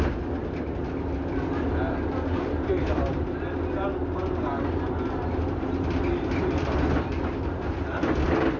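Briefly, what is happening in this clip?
Mercedes-Benz Citaro G articulated city bus standing at idle: a steady low hum with several constant tones.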